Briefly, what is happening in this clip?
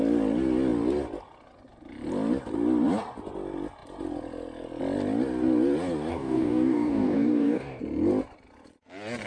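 Enduro motorcycle engine revving hard in repeated throttle bursts, its pitch wavering up and down, with short dips between bursts.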